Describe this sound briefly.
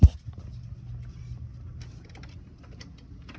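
Handling noise from a handheld phone being picked up and carried: a sharp knock.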